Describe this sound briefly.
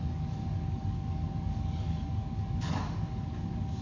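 Steady low hum of kitchen machinery, with a faint steady whine over it, broken by scattered clinks and clatter of pans and utensils on steel counters.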